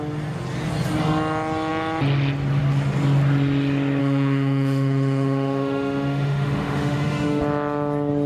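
Piston engine and propeller of a single-engine aerobatic monoplane, a steady buzzing drone that shifts pitch as the plane manoeuvres. It steps up about half a second in, drops lower about one and a half seconds in, and climbs again near the end.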